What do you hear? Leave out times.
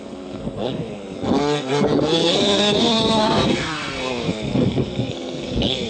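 Small two-stroke petrol engine of a large-scale RC buggy revving up and easing off again and again as it is driven, its pitch rising and falling in repeated sweeps.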